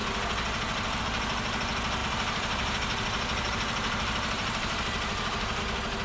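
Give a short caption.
Heavy diesel truck engine running steadily at idle, heard close beside the truck's front wheel.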